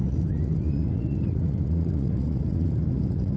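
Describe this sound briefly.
Steady low roar of a Boeing 737-800's CFM56 jet engines and rushing air, heard from inside the cabin.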